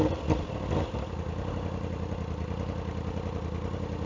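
2016 Yamaha R1's inline-four engine idling steadily in stopped traffic, a little quieter after about a second.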